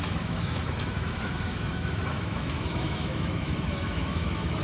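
Steady low rumble of street traffic, with a few light clicks.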